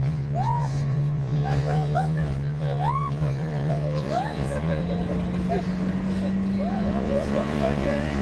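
Off-road vehicle's engine running hard through the sand, its pitch climbing slowly and steadily as it drives up a dune, with short voice-like whoops and calls over it.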